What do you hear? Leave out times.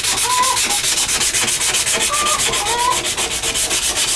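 Sandpaper rubbed by hand in rapid back-and-forth strokes over the steel head of a hewing axe, a steady scratchy hiss. The sanding takes off rust and old surface that a scotch pad would not shift, working down toward bare metal.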